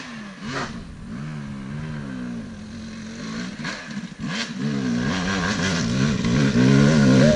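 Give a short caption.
Yamaha YZ250 two-stroke dirt bike engine revving up and down through the throttle as it approaches, growing steadily louder.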